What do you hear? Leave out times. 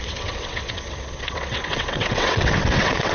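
Bicycle tyres crunching and crackling over a gravel trail, a steady gritty noise.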